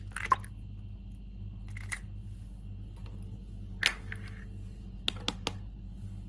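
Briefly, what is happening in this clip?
Eggs being cracked into a mixing bowl: scattered sharp taps of eggshell and two short crackling stretches as shells are pulled apart, over a steady low hum.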